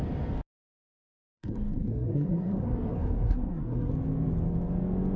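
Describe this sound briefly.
Twin-turbo V8 engines at full throttle, heard from inside the cabin. First a 2020 BMW M8 Competition holds a steady note at about 250 km/h. After a brief cut to silence, a 2020 Audi RS7 pulls hard, its engine note climbing and dropping back with each upshift of its automatic gearbox, the climbs growing slower in the top gears.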